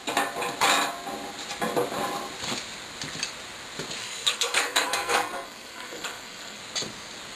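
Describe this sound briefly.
Socket wrench ratcheting and metal tools clinking in several short bursts as the oil pan bolts are run down and torqued onto the engine block.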